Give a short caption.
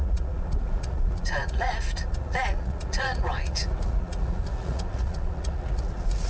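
Inside a car's cabin, a steady low rumble of engine and road noise as the car drives slowly.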